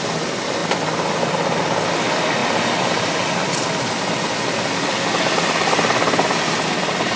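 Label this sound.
helicopter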